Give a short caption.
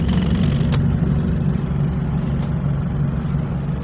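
Double-decker bus engine running with a steady low drone through a burst exhaust, heard inside the cabin.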